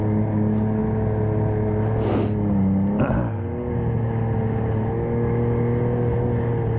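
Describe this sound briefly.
Snowmobile engine running at a steady cruising speed as the sled moves through snow.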